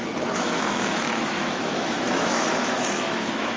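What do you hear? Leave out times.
NASCAR Cup stock cars' V8 engines running steadily as a pack goes through a turn on a wet road course, a continuous dense drone.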